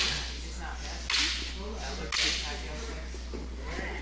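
Three sharp clacks of shinai training swords striking each other, about a second apart, each trailing off briefly.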